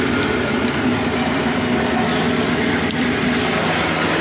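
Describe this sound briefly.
Skid steer loader's diesel engine running steadily, heard from inside the operator's cab.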